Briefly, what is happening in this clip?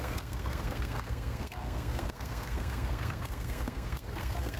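Dense splashing and slapping of a mass of catfish thrashing in the shallow water of a drawn-in seine net, like heavy rain on water, over a steady low rumble.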